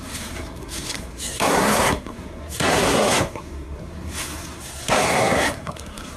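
Handheld propane torch fired in three short blasts. Each blast opens with a sharp click and is followed by a rushing hiss of about half a second.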